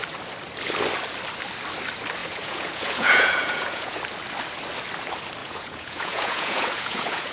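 Small waves washing gently onto a sandy beach, swelling and easing every few seconds. A brief high-pitched call about three seconds in is the loudest sound.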